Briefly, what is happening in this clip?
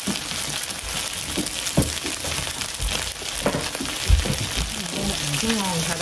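Slices of beef and pork belly sizzling steadily in hot fat on high heat, with a few sharp clicks from utensils.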